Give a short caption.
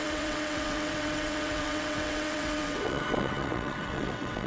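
Rossi .61 two-stroke glow engine driving the ducted fan of a model jet, running at high rpm with a steady, high whine.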